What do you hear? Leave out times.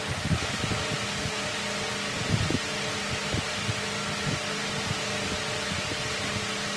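Steady whir of an electric pedestal fan running, with a faint hum in it, and scattered small clicks and taps throughout.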